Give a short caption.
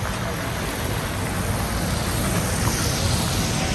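Steady city street ambience.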